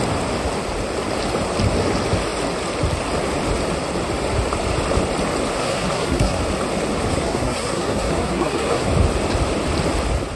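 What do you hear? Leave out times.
Potomac River water rushing in a steady hiss, with gusts of wind rumbling on the microphone.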